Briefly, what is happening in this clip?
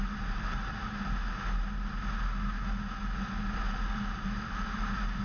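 BMW K1600GTL motorcycle's inline-six engine running at a steady cruise, mixed with wind and road noise. The sound stays even, with no revving up or down.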